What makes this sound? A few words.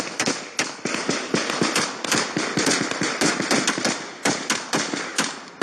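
gunfire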